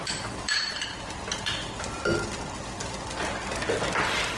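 Butter sizzling faintly as it melts in a nonstick pan, while a utensil clicks and scrapes against the pan, pushing the butter around, with about five sharp taps in the first couple of seconds.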